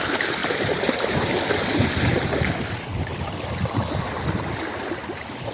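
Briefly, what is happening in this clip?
Small sea waves lapping and washing up onto a sandy shore.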